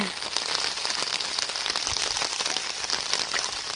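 Steady rain pattering: an even hiss made of many small drop ticks. A voice trails off at the very start.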